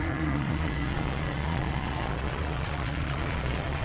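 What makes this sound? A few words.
dirt bike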